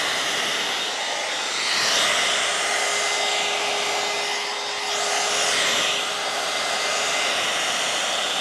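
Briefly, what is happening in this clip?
A few clicks.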